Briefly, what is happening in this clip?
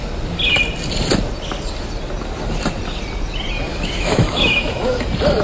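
Birds chirping in short, scattered calls.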